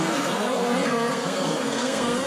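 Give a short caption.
Radio-controlled short-course trucks racing, their motors whining at many overlapping pitches that rise and fall as the trucks accelerate and brake around the track.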